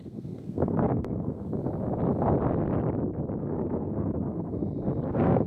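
Wind buffeting the microphone, a loud, uneven rumble, with rustling of dry grass.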